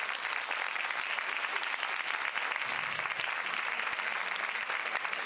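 Audience applauding, a dense and steady clapping of many hands.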